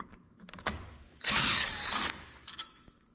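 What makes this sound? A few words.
power driver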